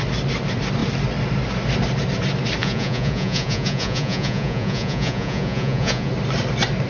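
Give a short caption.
Damp paper towel rubbing over a plastic turn signal lens and housing in quick, faint, repeated wiping strokes as the dirt is cleaned off.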